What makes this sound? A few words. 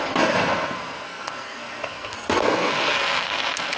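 fireworks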